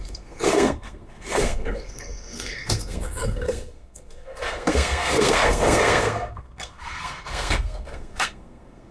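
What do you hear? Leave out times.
Cardboard box and clear plastic display case being handled and slid apart by hand.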